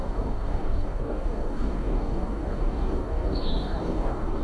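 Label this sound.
ambient noise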